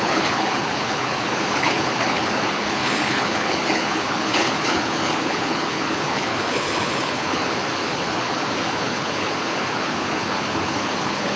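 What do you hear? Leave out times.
Steady machinery noise of a tomato-processing line, with conveyors and motors running.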